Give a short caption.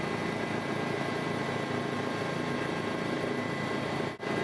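Helicopter engine and rotor noise heard from inside the cabin: a steady drone with a faint constant whine.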